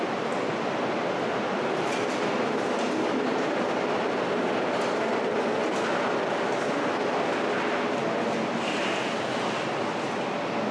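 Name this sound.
room noise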